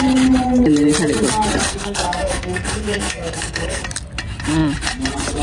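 Carrots being grated by hand on a grater: quick, rhythmic rasping strokes, one after another.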